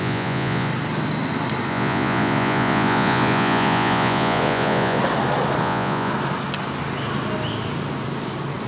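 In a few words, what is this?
vehicle engine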